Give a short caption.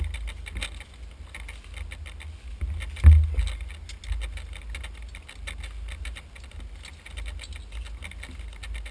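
Steady wind rumble on a head-mounted action-camera microphone while walking.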